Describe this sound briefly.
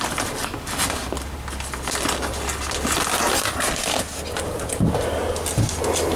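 Plastic pack of grated Gouda crinkling as it is handled, in short irregular crackles.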